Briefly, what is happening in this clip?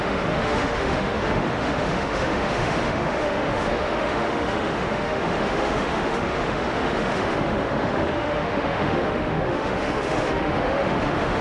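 Steady rushing airflow and a faint wavering hum, heard through a keychain camera riding on an RC model of a Schleicher ASW 15 sailplane in flight.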